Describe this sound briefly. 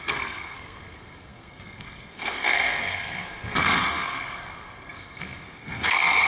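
Squash rally.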